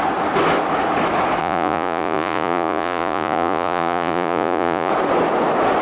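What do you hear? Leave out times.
An old Soviet-built Moscow Metro train of the Ezh/Em series (81-710/712/508T), heard from inside a car as it runs through a tunnel: a loud, steady rumble with a whine and clacks over the rail joints.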